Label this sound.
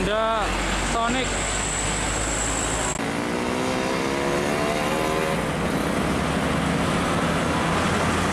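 truck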